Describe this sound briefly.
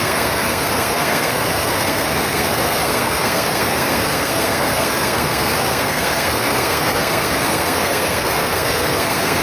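Small mountain creek cascading steeply over rocks: a steady, unbroken rush of white water.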